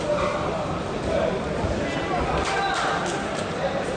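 Indistinct voices chattering in a large, echoing sports hall, with a few sharp clicks about three seconds in.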